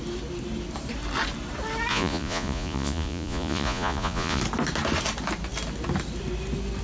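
Kittens playing: one short rising meow about two seconds in, then a run of scratches and taps from claws and paws on the bedsheet and wooden bed edge.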